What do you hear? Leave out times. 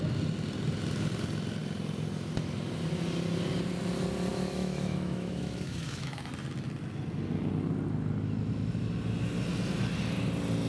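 Motorcycle engines riding past, their pitch rising and falling as each bike goes by.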